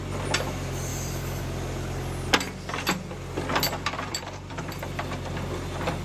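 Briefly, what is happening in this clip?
John Deere 310A backhoe's engine running steadily as the bucket works through the mud around a stump.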